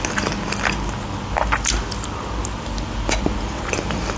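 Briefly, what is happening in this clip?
Close-miked chewing and biting of chicken pieces in a sticky sweet-and-sour sauce.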